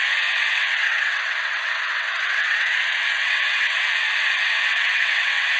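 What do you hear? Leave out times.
Stock electric motor and gear train of a 1:32 Orlandoo Hunter OH32P02 RC crawler whining, heard up close from on board. The pitch rises and falls again and again as the throttle changes.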